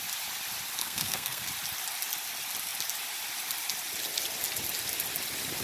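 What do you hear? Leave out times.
Heavy monsoon rain pouring steadily.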